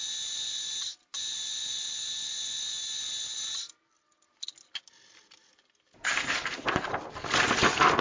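Milling machine spindle running with a twist drill in its drill chuck, drilling into a small metal part held in the vise: a steady high-pitched whir in two stretches that each start and stop abruptly, the second lasting about two and a half seconds. A few light clicks follow, then a paper drawing rustles near the end.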